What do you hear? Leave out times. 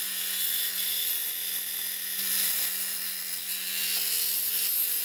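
Electric belt sander running with a steady motor hum, its abrasive belt grinding a zinc casting down to powder.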